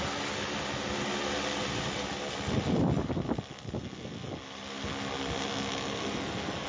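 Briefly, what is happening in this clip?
Large multirotor spray drone hovering overhead, its propellers giving a steady buzz made of several held tones.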